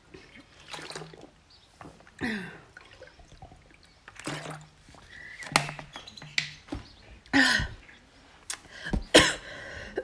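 A person drinking from a plastic water bottle, then a string of short throat sounds and coughs and throat clearing, loudest and closest together near the end.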